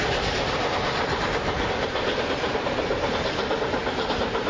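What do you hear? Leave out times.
Narrow-gauge steam train hauled by a Rio Grande K-28 locomotive running steadily, its wheels clicking over the rail joints.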